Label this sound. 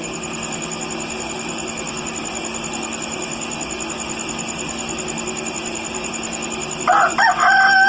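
rooster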